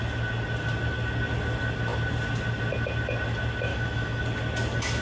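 Steady low room hum with a thin high tone, and a few light taps on a laptop keyboard about three to four seconds in, followed by a sharper click near the end.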